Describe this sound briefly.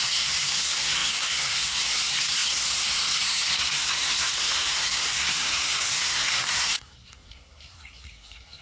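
Floor-fountain water jets splashing onto a tiled plaza.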